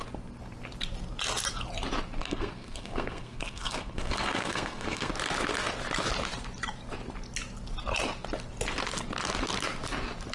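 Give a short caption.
Ruffles ridged potato chips being bitten and chewed. Crisp crunches and crackling chews run on throughout.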